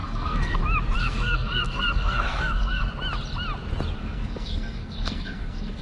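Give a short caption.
A gull calling from the harbour.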